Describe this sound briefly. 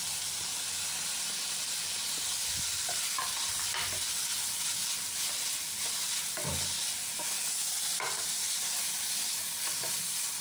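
Chicken and shredded vegetables sizzling as they stir-fry in a non-stick pan, a steady hiss throughout. A wooden spatula scrapes and knocks against the pan in two spells of stirring, with a calmer stretch between them.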